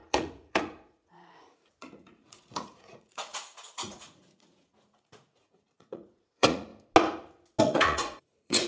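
Claw hammer knocking at nailed wooden architrave trim around a loft hatch opening to prise it off. There are three quick blows, then softer scraping and creaking of the wood being worked loose, then a run of about eight sharp blows.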